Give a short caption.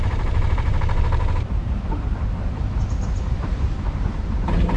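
Narrowboat engine running at a steady cruising beat, a low regular chug. It comes in short stretches joined by cuts, where its pitch and loudness shift slightly.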